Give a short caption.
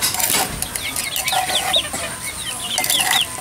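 Chickens clucking.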